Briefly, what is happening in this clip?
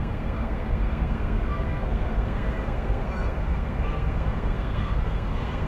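Port ambience.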